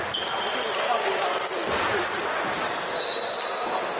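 Table tennis balls clicking off bats and tables in an echoing sports hall with several matches in play, scattered short clicks over a steady background of people talking.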